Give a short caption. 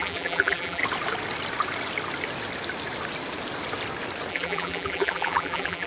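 Water pouring steadily from a stone fountain's spout and splashing into its trough.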